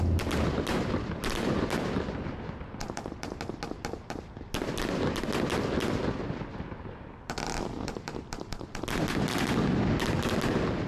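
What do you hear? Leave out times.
A 49-shot 500 g firework cake firing in waves of shots.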